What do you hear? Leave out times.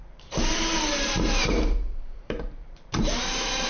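Power drill boring holes through a plywood tabletop.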